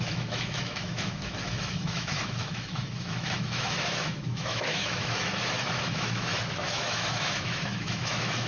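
Gift wrapping paper being torn open and crumpled by hand: continuous crackling and rustling, with one sharp rip about four and a half seconds in.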